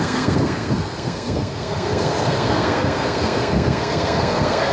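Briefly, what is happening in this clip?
Italo AGV high-speed electric train passing close by.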